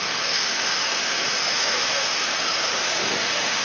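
Cabin noise of a twin-turboprop seaplane's engines running: a steady, loud rushing noise with a thin high whine over it, unchanging in level.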